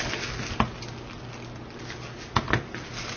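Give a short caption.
Thin pattern tissue paper rustling and crinkling as it is scrunched by hand.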